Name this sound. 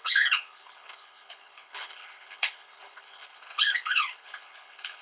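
animal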